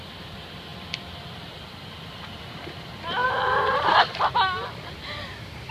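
A girl's high-pitched, wavering squeal lasting about a second and a half, starting about three seconds in, over a steady low background hiss.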